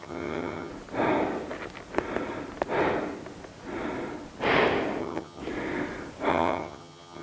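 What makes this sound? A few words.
breathing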